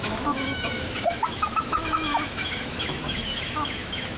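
Chickens clucking faintly, a scatter of short calls that come thickest between one and two and a half seconds in.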